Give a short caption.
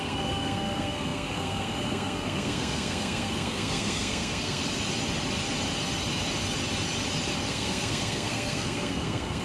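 Glass-factory machinery of an automatic glass loading and cutting line running, a steady mechanical drone with a constant high whine.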